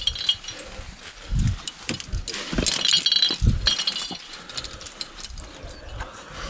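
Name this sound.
climbing gear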